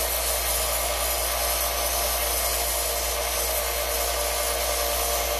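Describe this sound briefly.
Small benchtop belt sander running steadily, with a wooden handle held against the moving belt: a constant motor hum under the hiss of abrasive on wood.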